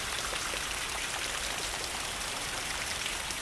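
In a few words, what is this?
rain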